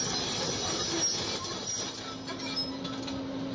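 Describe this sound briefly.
JCB tracked excavator working.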